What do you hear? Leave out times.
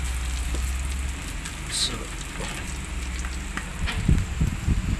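Food frying in a pan: a steady sizzling hiss.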